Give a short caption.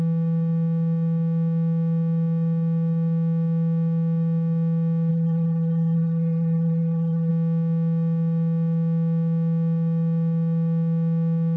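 Phone speaker-cleaning tone: a single loud, steady low tone that is played without a break to shake dust out of a phone's speaker grille.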